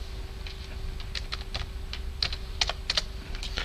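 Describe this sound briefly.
Typing on a computer keyboard: a run of irregularly spaced key clicks with short pauses between them.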